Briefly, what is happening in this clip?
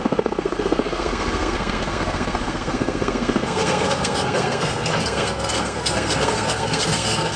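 A firefighting helicopter's rotor and engine running steadily.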